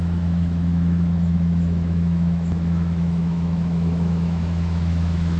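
A low, steady drone holding one pitch, typical of an engine idling, over a faint hiss of outdoor air.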